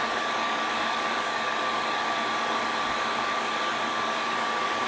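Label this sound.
room tone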